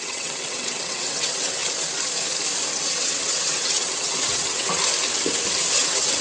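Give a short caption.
Spice paste (masala) sizzling and bubbling in oil in an aluminium pot as it is stirred with a wooden spatula, being fried down without added water.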